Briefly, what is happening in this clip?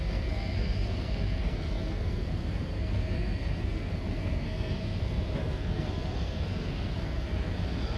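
Steady drone of jet aircraft on an airport apron, with one steady whine held over a low rumble.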